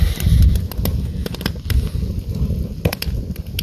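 Campfire of freshly lit split kindling crackling, with sharp pops at irregular intervals, several close together about three seconds in, over a low rumble.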